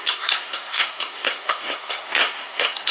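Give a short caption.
A person chewing roasted peanuts close to the microphone: a faint, irregular string of small crunches and clicks.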